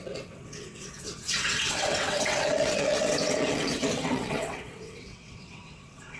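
Homemade almond milk poured from a jug through a small strainer into a plastic jug: a stream of liquid splashing and trickling for about three seconds, starting about one and a half seconds in and tapering off, as the milk is filtered.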